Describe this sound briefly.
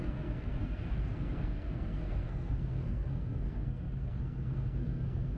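Shinkansen bullet train running at speed, heard from inside the passenger cabin: a steady, loud rumble and rush of wheels on rail and air past the body. Its tone and hiss shift a little a few times along the way.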